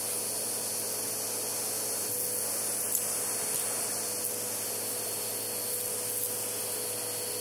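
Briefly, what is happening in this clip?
Vacuum cleaner running steadily through a hose with a stiff-bristled brush attachment pushed over carpet: a constant motor drone with a steady whine. A few small crackles come through as grit and debris are sucked up.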